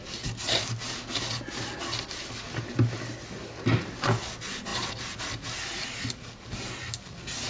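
A cloth rubbed over freshly glued paper on an album cover to smooth it down: a run of short swishing strokes, with a sharp knock about four seconds in.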